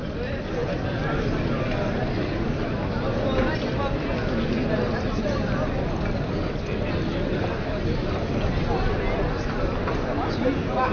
Louvain La Neuve, Place Rabelais
At night, bars and restaurants, laid back atmosphere.
Ottignies-Louvain-la-Neuve, Belgium, 25 May 2011